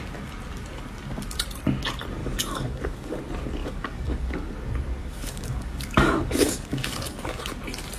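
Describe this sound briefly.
Close-up eating sounds of a person biting and chewing the skin of a braised pork leg: wet, sticky smacking and tearing with scattered clicks.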